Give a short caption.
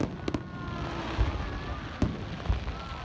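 Aerial fireworks display: shells bursting in repeated sharp bangs, some close together.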